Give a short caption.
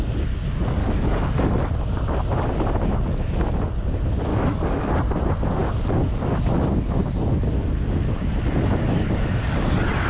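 Wind buffeting the action camera's microphone on a moving bicycle: a steady low rumble.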